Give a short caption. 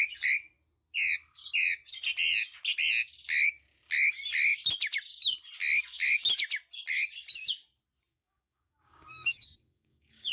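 Asian pied starling (jalak suren) singing loudly in bouts of chattering, squawky whistled notes, with runs of quick repeated notes, broken by several short pauses.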